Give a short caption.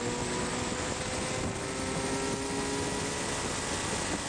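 Motorcycle engine running under way, with wind rushing over the microphone.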